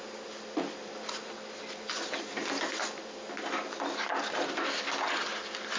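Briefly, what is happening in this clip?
Paper pages of a spiral-bound planner being turned by hand.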